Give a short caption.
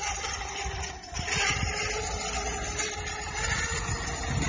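The brushless electric motor of a 1/5-scale Losi DBXL (Castle Mamba XLX system on 8S) whines steadily under load while the buggy tows a loaded cart.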